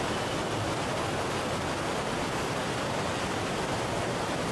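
Steady, even rush of busy city street noise, with traffic and crowd blending into one wash with no distinct events.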